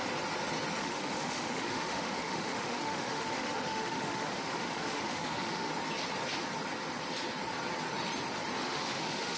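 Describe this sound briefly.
Steel rebar rolling mill line running: a steady, loud industrial din of rolling stands, roller tables and cooling water.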